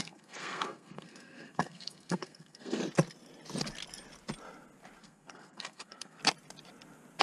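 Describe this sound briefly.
Ice tool picks and crampon points striking waterfall ice in sharp, irregular knocks as the climber moves up. Metal climbing hardware clinks and jingles between the strikes.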